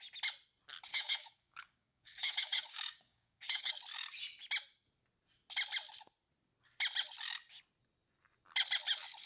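Green-cheeked conure chicks begging to be fed: about eight short bursts of rapid, buzzy pulsed chirps, each under a second long, coming every second or so.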